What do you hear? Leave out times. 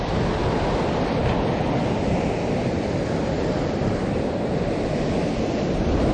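Sea surf breaking and washing over a rocky, pebbly shore, with wind buffeting the microphone.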